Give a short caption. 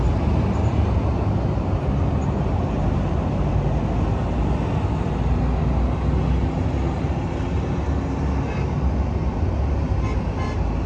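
Steady city traffic noise: a continuous low rumble of cars on the streets below.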